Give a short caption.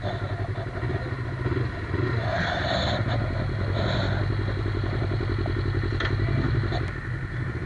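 Yamaha MT-25's parallel-twin engine idling steadily.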